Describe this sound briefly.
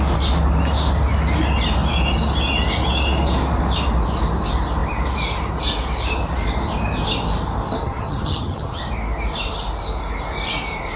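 Many birds chirping continuously in the background over a low steady hum, with a few faint taps.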